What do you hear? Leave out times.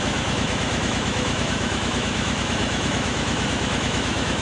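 Truck-mounted mobile rice mill running, its engine and milling machinery making a steady, unbroken drone with a fast low pulse.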